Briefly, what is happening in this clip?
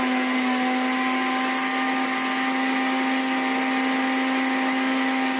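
Small electric blender running steadily, its motor whining as it grinds dry instant noodles into powder.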